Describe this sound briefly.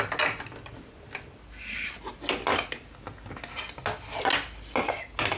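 Plastic building blocks and track pieces clicking and knocking as they are snapped together.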